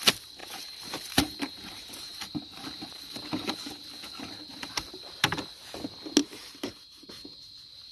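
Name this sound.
hoe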